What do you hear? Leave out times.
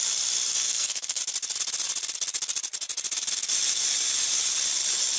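Rattlesnake shaking its tail rattle: a continuous high buzz, the snake's warning signal.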